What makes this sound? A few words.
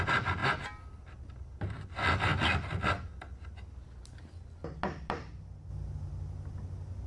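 hand saw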